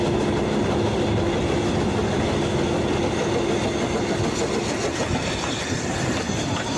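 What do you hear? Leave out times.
Trains rolling slowly past, including a narrow-gauge steam locomotive hauling small four-wheeled carriages, wheels clicking over the rail joints.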